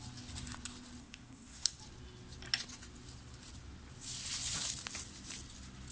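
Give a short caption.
Black satin ribbon rustling and rubbing against a plastic headband as it is wound on and pressed down by hand, in short irregular scrapes and crinkles.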